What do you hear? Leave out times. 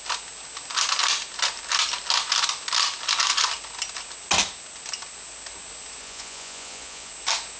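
A 3x3 Rubik's cube being turned fast during a speedsolve: a dense, irregular run of sharp plastic clicks and clacks from the layers snapping around. It is preceded by three short high beeps.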